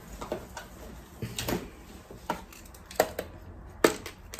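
A few light clicks and taps of small objects being handled, irregularly spaced about half a second to a second apart.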